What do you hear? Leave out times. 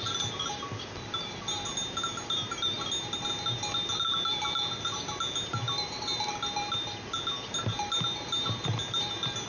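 Many sheep bells tinkling and clinking at once, without pause, as a flock grazes.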